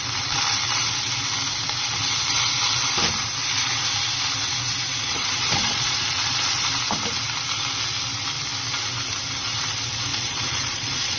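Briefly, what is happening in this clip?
Beef round searing in olive oil in a hot frying pan: a steady sizzle with a few small pops.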